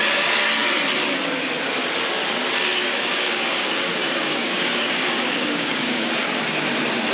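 Several winged sprint cars' V8 engines racing at full throttle on a dirt oval, a dense overlapping engine sound whose pitch rises and falls as the cars lift and accelerate.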